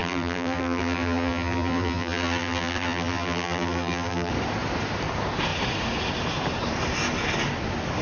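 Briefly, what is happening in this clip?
Loaded covered hopper cars of a freight train rolling past, their steel wheels clacking over rail joints.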